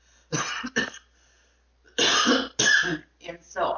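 A person coughing in short fits: two coughs about half a second in, then two louder ones a little after two seconds, with a little voice near the end.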